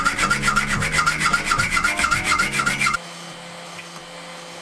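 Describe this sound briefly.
Sandpaper rubbed by hand over oak slats in quick, even strokes.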